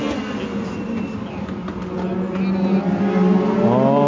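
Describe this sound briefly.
A pack of Legend race cars running hard, their Yamaha motorcycle-derived engines at high revs.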